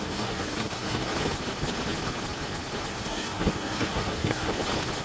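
Steady classroom room noise, an even hiss-like hum, with a few faint ticks, the clearest about three and a half seconds in.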